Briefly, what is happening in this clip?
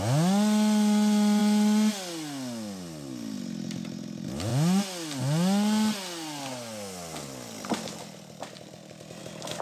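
Stihl MS 250 two-stroke chainsaw idling.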